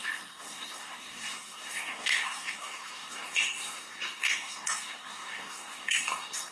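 Close-up wet eating sounds: sharp, irregular lip smacks and clicks, about six or seven, from chewing rice and mutton curry, with the soft squish of fingers mixing rice on a steel plate.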